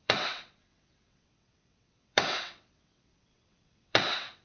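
Ball-peen hammer striking a center punch three times, metal on metal, each strike sharp with a short ring: punching witness marks on the end cap and case of a tractor starter motor so it goes back together aligned.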